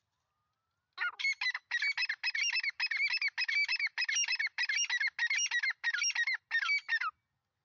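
Grey francolin calling: a loud run of harsh, rapidly repeated notes, about two a second, starting about one and a half seconds in and stopping about six seconds later.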